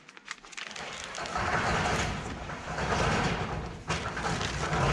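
Plastic bag crinkling and a purse rustling as gloved hands rummage through them close to the microphone, starting about a second in.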